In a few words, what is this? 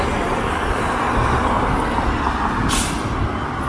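traffic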